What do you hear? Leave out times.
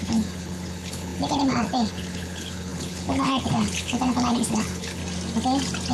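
Kitchen tap running into a stainless steel sink as a whole fish is rinsed under it by hand, with a steady low hum underneath.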